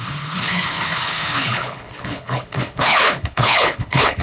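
Power drill driving a 3-inch decking screw up through ceiling drywall into a wooden 2x4: the motor runs steadily for about two seconds, its whine sagging slightly under load, then gives about three short trigger bursts, each a whine that falls in pitch, as the screw is snugged down.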